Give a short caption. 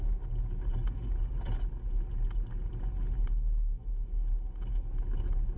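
Honda Pioneer 700-4 side-by-side's single-cylinder engine running steadily under way on a dirt trail, its drone drifting up and down in pitch with the throttle. Under it runs a strong low rumble, and scattered clicks and rattles come over the bumps.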